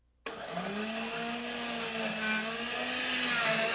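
Countertop blender switched on about half a second in, its motor spinning up in pitch and then running steadily as it purees pear, radish, onion and apple in vegetable broth.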